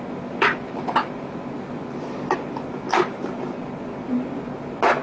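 About five sharp knocks and clicks of small plastic paint bottles and craft tools being picked up and set down on a tabletop as it is cleared; the loudest knock comes near the end.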